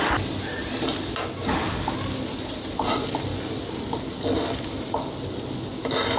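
A spoon scraping and tapping against a non-stick pan as cooked coconut-jaggery filling is scraped out into a bowl, in short irregular strokes over a faint steady hiss.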